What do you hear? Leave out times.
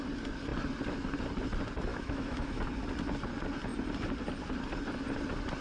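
Mountain bike rolling fast down a dirt singletrack: steady rumble of the knobby tyres on packed dirt, with many small rattles and clicks from the bike over bumps.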